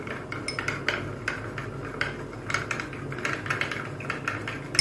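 Metal spoon stirring gelatin powder and water in a small glass bowl, clinking against the glass again and again at an uneven pace, with one louder clink near the end.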